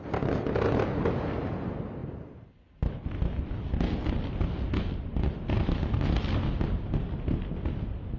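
Explosions after an airstrike: a continuous rumble packed with rapid sharp cracks and pops, like secondary blasts with burning debris flying. It fades about two and a half seconds in, starts again abruptly, and cuts off suddenly near the end.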